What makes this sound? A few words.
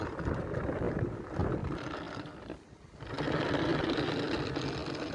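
vacuum cleaner wheels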